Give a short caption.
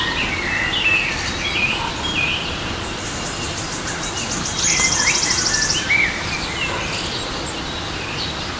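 Recorded forest soundscape from a relaxation app: many birds chirping and singing over a steady background hiss of woodland ambience.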